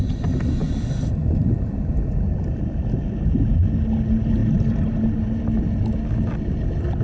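Steady low underwater rumble with a faint hum, and a single thump about three and a half seconds in.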